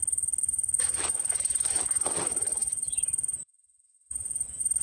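Insects trilling, one high, steady, fast-pulsing note, with some rustling about a second in. The sound cuts off suddenly for under a second, and a single sharp click comes near the end.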